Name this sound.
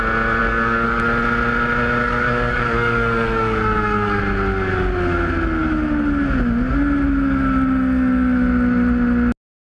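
motorcycle engine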